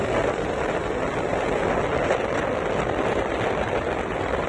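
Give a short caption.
Steady wind rush buffeting a phone microphone while riding a motorbike, mixed with the bike's running noise.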